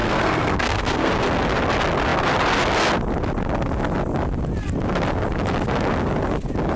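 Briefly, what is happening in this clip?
Wind buffeting the microphone of a phone carried on a moving bicycle: a loud, steady, deep rush with no letup.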